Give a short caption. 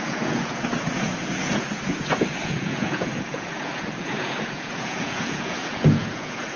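Wind buffeting the microphone over rough open sea.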